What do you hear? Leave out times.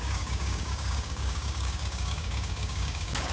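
Long-tail boat engine, an unenclosed car engine driving a long propeller shaft, running under way.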